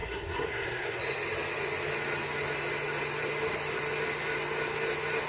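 Countertop blender blending oranges, lemon, turmeric and ginger with lemonade into a purée. It switches on abruptly just after the start, its whine rising briefly as the motor spins up, then runs steadily and shuts off at the very end.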